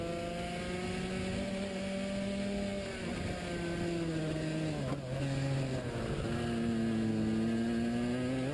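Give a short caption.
Racing kart engine heard onboard, revving hard and rising and falling in pitch lap-style.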